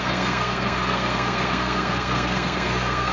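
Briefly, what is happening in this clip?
International DT466 7.6 L inline-six turbo diesel in a 1996 International 4900 dump truck, running steadily with a thin high whine over the engine note.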